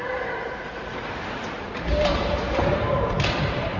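Ice hockey play heard in an indoor rink: voices shouting over the game, a thump about two seconds in, and a sharp crack a little before the end.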